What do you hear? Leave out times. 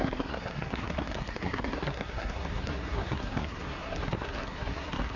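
Heavy rain falling steadily.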